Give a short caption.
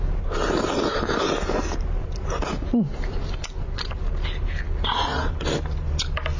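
Close-miked eating of braised beef bone marrow: a spoon scraping marrow out of the bone, sucking at the bone's open end, and wet chewing and lip smacks, in irregular clicks and bursts over a steady low hum.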